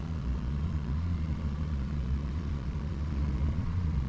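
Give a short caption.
ATV engine running steadily under way, heard from on board the rider's own quad.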